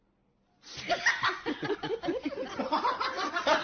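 A person laughing in a long run of quick repeated bursts, starting about a second in after a brief silence.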